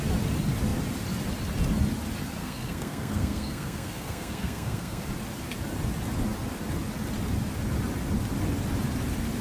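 Wind buffeting the microphone as an uneven low rumble, with a few faint, short, high bird calls above it.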